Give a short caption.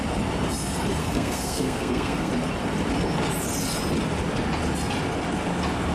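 Passenger train coaches rolling past at low speed as the train departs: a steady rumble of wheels on rail with clicks over the rail joints and a brief wheel squeal.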